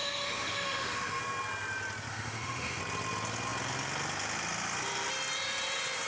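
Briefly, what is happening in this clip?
Escort vans, a motorcycle and an ambulance drive slowly past with an engine running.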